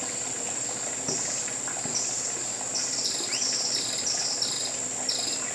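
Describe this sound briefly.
Steady high-pitched insect drone.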